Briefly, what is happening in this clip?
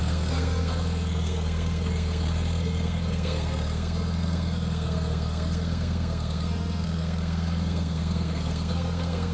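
Diesel engine of a Komatsu D20P bulldozer running steadily with a low, even drone.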